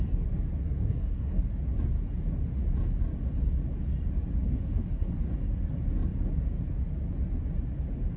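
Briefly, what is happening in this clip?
GO Transit passenger train running at speed, heard from inside the coach: a steady low rumble of wheels on the rails.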